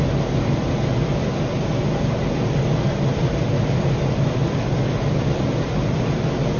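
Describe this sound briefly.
Steady low drone of running machinery, unchanging in pitch and level.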